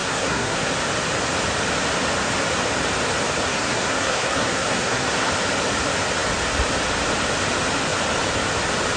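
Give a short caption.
Tall cascading waterfall, partly encased in ice, pouring down a rock face: a steady, unbroken rushing of falling water.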